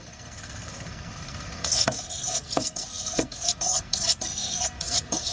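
A large knife chopping through trevally on a wooden block: a series of sharp chops over a steady low rumble of traffic. From about one and a half seconds in, a loud hiss joins and cuts off suddenly near the end.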